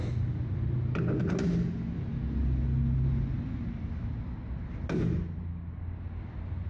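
Metal knocks and rattles as an ATV wheel is fitted onto a wheel-balancing machine's shaft and clamped: a short cluster of rattling knocks about one and a half seconds in and one sharp knock about five seconds in, over a steady low hum.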